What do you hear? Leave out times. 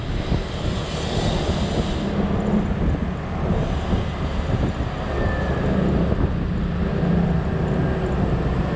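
Automatic scooter riding.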